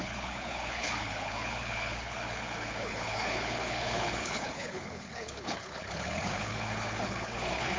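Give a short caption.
Kubota compact tractor's diesel engine running steadily under load as its front blade pushes and levels loose soil.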